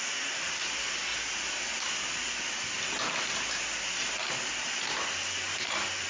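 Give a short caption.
Steady air hiss from the UV spot-repair packer's vacuum line, drawing the packer bladder down small so it can be pulled out of the 2-inch pipe.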